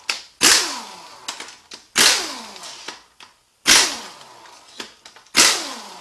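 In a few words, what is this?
impact wrench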